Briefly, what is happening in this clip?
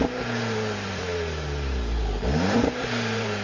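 Turbocharged 2.0 TSI four-cylinder of a Volkswagen Golf GTI Mk7, fitted with a Baq Exhaust resonated turbo-back active exhaust with flap valves, revved while standing still.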